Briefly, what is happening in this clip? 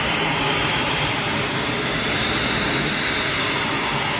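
Twin jet engines of an F/A-18 on a carrier catapult running with a high whine that slowly rises and falls in pitch.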